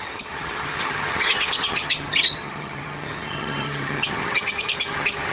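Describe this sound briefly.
Lovebirds in an aviary giving shrill, high chirps in quick clusters again and again.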